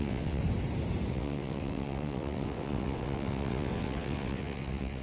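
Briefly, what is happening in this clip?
Ocean surf breaking and washing up on a sandy beach, a steady rush, with wind buffeting the microphone as a low rumble.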